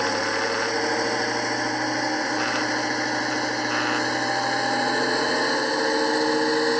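OO gauge Accurascale Class 55 Deltic model's sound decoder playing its Napier Deltic diesel engine sound through the onboard speaker as the model runs along the track, steady and loud. Two brief rasps about two and a half and three and a half seconds in, the kind of rubbing the owner puts down to the speaker vibrating against the circuit board.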